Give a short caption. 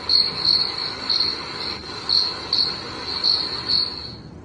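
Recorded cricket chirping, played from a phone's cat-game video.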